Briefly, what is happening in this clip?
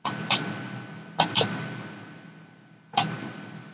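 Computer mouse button clicks: about seven short, sharp clicks, several coming in quick pairs, spaced out with near silence between.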